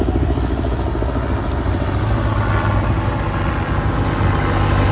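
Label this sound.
motorcycle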